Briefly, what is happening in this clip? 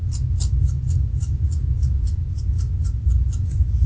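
A fine-toothed metal comb scraping over the scalp between locs in runs of quick short strokes, lifting dandruff flakes. A steady low hum runs underneath.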